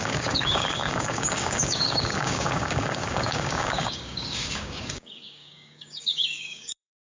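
A pot of vegetable soup bubbling at a simmer, with a crackle of small pops, over which come a few short high chirps. The sound drops away about three and a half seconds in and cuts off to silence about six and a half seconds in.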